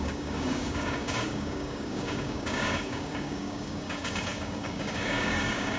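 Electric blower feeding air to a forge fire, running with a steady hum, with a few brief noises on top.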